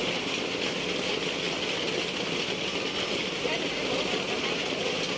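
Heavy rain pouring down, a loud, steady hiss of drops on wet pavement and outdoor tables.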